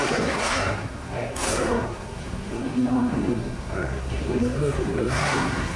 taormina, villa nettuno - dining area
mysterious hotel, in questionable shape, patina of former glory. the old lady works in the kitchen.
Taormina ME, Italy, 25 October 2009